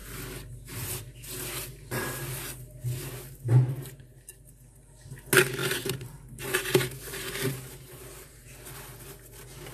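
Fingers scraping and scooping soft, powdery freezer frost, a series of irregular crunchy rasping strokes.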